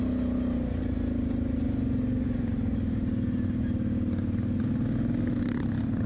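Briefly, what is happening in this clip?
Kawasaki KFX sport quad's engine running under steady throttle while riding a dirt trail.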